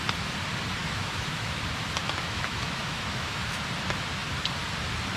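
Steady rain falling, with a handful of sharp drop ticks now and then.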